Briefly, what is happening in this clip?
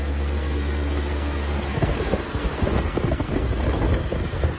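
A 1935 Ford's flathead V8 idling steadily with the hood open.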